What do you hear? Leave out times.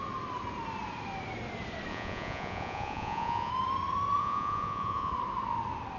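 Emergency vehicle siren wailing.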